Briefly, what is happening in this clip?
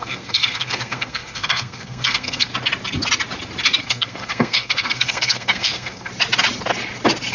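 Scattered, irregular clicks and taps of parts being handled as the timing chain tensioner arm and its bolt are fitted into a Honda Civic engine.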